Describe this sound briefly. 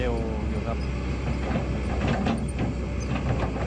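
Kobelco SK200 hydraulic excavator's diesel engine running steadily under working load as the machine digs. The engine is running cool, which the operator says keeps it working fast.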